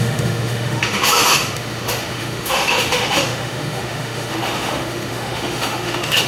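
Cut aluminium window-frame profiles clinking and knocking as they are handled and set down on a tiled floor, several light metallic knocks at uneven intervals over a steady low hum.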